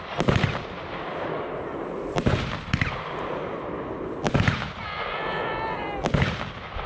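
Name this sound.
fireworks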